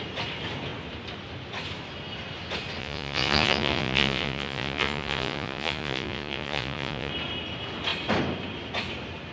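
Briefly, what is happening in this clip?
BOXN open freight wagons rolling past close by: a continuous rumble with wheels clattering over the rail joints, and faint thin wheel squeals now and then.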